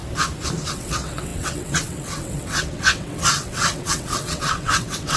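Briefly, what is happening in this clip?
Paintbrush stippling and scrubbing thick baking-soda paint paste onto a hollow plastic pumpkin.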